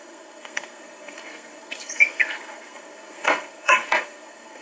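Wooden spoon stirring stew in an enamelled pot, knocking sharply against the pot four times in the second half. A couple of short high squeaks come about one and a half seconds in.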